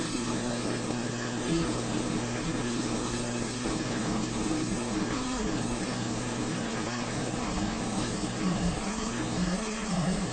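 Steady electrical mains hum with a faint hiss on an open teleconference audio line.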